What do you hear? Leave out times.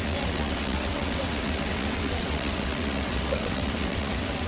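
Bus engine and tyre noise on a wet road heard from inside the moving bus's cabin: a steady low rumble with an even hiss over it.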